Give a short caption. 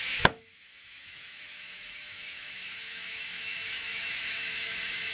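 Compressed air hissing through an air chuck into a Yamaha FZR1000 rear motorcycle tire.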